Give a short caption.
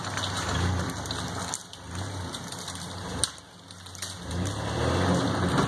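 Pickup truck engine running under load as it drags a chained tree across the forest floor, with crackling and snapping from the dragged branches and dead leaves.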